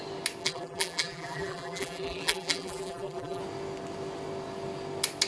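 Sharp, irregular clicks and taps of hands handling parts and connectors in a car's engine bay, about ten in all, mostly in the first three seconds with a close pair near the end, over a steady hum.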